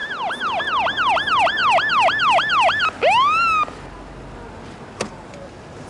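Police car siren sounding in fast rising-and-falling sweeps, about three a second, then one slower rising sweep that cuts off suddenly about three and a half seconds in. A single sharp click follows later.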